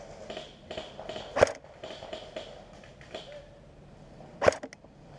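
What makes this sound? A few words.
clicks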